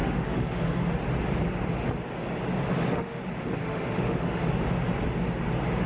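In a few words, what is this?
ferry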